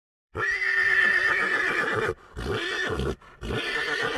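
Horse whinnying: one long neigh starting about half a second in, followed by two shorter calls.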